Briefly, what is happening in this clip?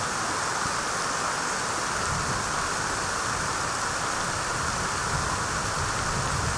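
Heavy rain falling steadily on a pine forest, an even hiss.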